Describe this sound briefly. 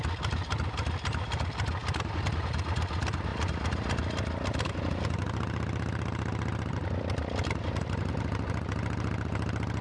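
Motorcycle engine running steadily, with a dense, even run of firing pulses.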